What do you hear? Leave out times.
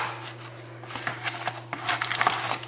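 Clear plastic shrink wrap being torn and crumpled off a trading card box, in irregular crinkling bursts, over a steady low electrical hum.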